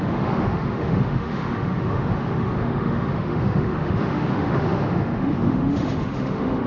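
Steady road and engine noise inside a moving Honda car's cabin.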